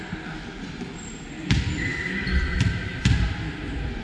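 A basketball bouncing on the court: a few hard bounces starting about one and a half seconds in, with short high squeaks between them.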